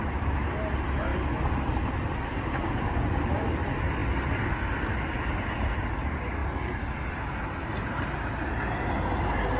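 Steady low outdoor rumble of city background noise, with faint voice-like sounds now and then.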